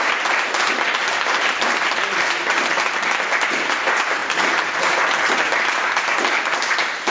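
Audience applauding steadily, thinning into separate, scattered claps near the end.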